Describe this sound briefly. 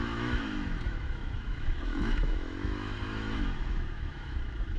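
Enduro dirt bike engine ridden hard on a trail, revving up and falling back over and over as the rider works the throttle. Frequent clattering knocks from the bike bouncing over rough ground come with it.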